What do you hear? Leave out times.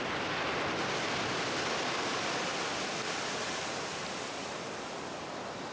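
Ocean surf: waves washing in a steady hiss that slowly swells and eases.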